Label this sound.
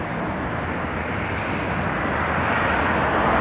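vehicle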